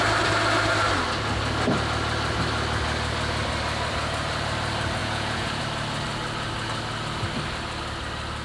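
Lexus IS350's 3.5-litre V6 idling as the car reverses slowly away, a low steady hum that dips about a second in and grows gradually fainter. A single short click sounds about two seconds in.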